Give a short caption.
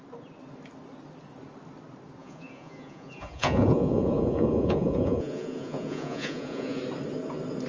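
Spatula stirring a thick cream sauce in a steel pan, soft and quiet, with faint bird chirps.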